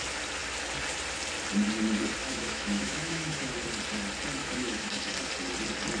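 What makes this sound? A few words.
frying pan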